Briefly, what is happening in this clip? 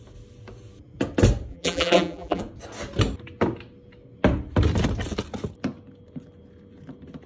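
Household handling noise in a kitchen: clusters of knocks and clatter as cupboard doors and things inside are moved about.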